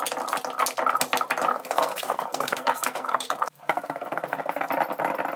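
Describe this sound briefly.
Stone pestle ground round a stone mortar through boiled chana dal and jaggery: a continuous run of rapid scraping and clicking of stone on stone, with wet grinding through the paste.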